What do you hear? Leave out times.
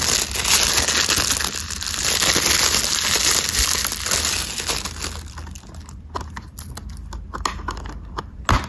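Clear plastic shrink wrap being picked at, torn and peeled off a plastic Blu-ray case.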